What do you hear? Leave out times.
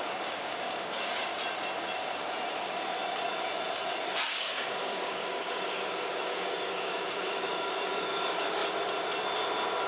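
A lashup of GE diesel freight locomotives (a B40-8W, a C40-8 and an ES44AC GEVO) rolling past close by: engines running with a steady whine and wheels clacking over the rails.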